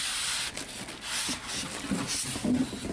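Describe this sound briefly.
Polystyrene foam packing blocks rubbing and scraping against a cardboard box, with a plastic bag rustling, as a packed document scanner is pulled out.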